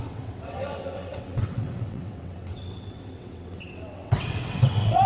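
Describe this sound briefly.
Volleyball being struck by hands in an echoing sports hall, a few sharp smacks. Players shout loudly.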